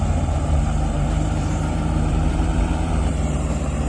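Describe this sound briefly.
Farm tractor's diesel engine running steadily as the tractor drives slowly close by over a rough stone track.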